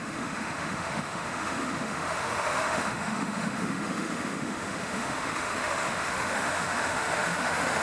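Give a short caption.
New Holland TS115 tractor's diesel engine running steadily as the tractor pulls a working power harrow through the soil.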